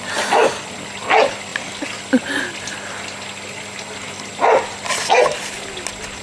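Staffordshire bull terrier giving a few short, separate barks.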